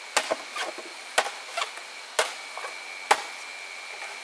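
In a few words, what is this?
wood knocks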